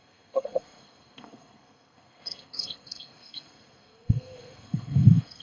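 Small birds chirping in quick, high clusters, with three short pitched notes about half a second in and low, dull rumbling thuds near the end.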